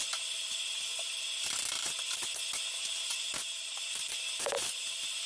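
Short MIG tack welds on a steel post: a brief crackle about two seconds in and another near the end, with scattered sharp clicks between them.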